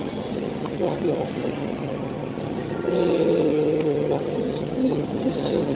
A quiet evening in the Chartres cathedral. Guided tour of Japanese tourists, speaking smoothly, and other tourists looking to the stained glass.
Chartres, France, 31 December, 17:30